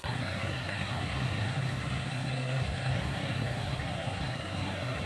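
Vehicle engine running steadily under way, heard from inside the vehicle as a constant low hum.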